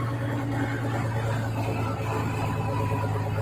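River ferry's engine running steadily with a low, even hum.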